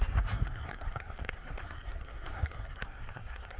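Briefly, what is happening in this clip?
Wind buffeting a helmet- or body-mounted action camera's microphone, with a snowboard hissing and scraping through deep powder.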